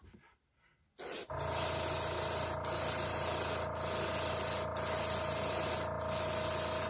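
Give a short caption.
Gravity-feed airbrush spraying paint.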